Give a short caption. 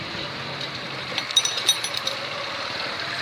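Road and wind noise of a vehicle driving along a city road, heard from on board.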